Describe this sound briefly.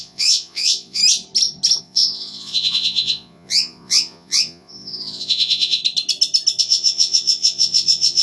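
Long-tailed shrike (cendet) singing loudly.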